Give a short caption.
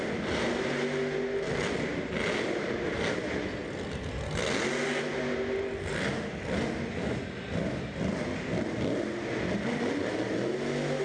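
Grave Digger monster truck's supercharged V8 repeatedly revving up and falling back during a freestyle run.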